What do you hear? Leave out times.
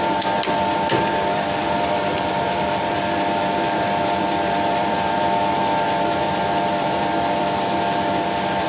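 Steady machine hum in a lathe workshop.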